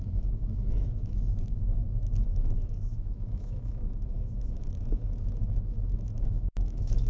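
Car driving on a village road, heard from inside the cabin: a steady low rumble of engine and tyre noise. The sound cuts out for an instant near the end.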